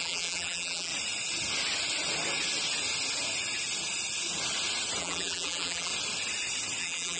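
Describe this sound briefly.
Multi-head weigher running, with round granules rattling steadily across its vibrating stainless steel feed tray and pans, a dense rain-like hiss. Faint dull knocks come at irregular moments throughout.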